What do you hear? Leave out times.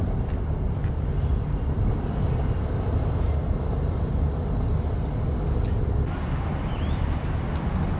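Steady low wind rumble on a moving camera's microphone during a ride.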